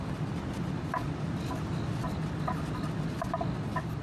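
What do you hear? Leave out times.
A few short, soft taps of a knife on a wooden cutting board as strawberries are sliced.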